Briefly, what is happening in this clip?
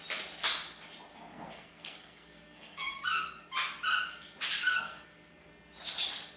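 Boston Terrier tearing into a wrapped present, the wrapping paper rustling and crinkling in long spells.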